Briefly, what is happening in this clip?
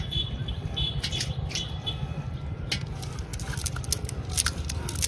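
Nylon cast net being handled as small fish and crabs are picked out of its mesh: scattered clicks and rustles over a steady low rumble.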